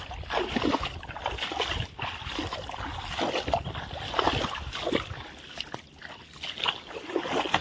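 Shallow water sloshing and splashing irregularly as a person wades through it among reeds.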